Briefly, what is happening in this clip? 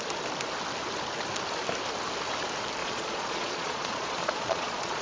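Fast shallow river rushing steadily, with a few sharp knocks of a cleaver and knife chopping on a plastic cutting board.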